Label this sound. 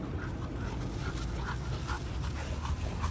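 dog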